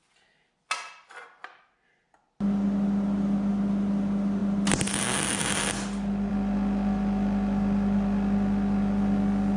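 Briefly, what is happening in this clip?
Metal clinks and knocks as magnetic welding squares and a clamp are set on a steel hatch frame.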